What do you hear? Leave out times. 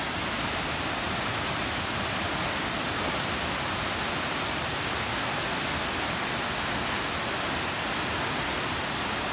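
Tall waterfall, a steady even rush of falling water.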